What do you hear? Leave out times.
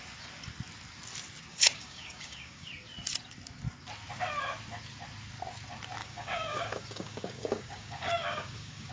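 Chickens clucking in a run of short repeated calls, over a steady low hum.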